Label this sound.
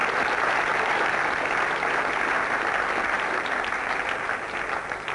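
audience applause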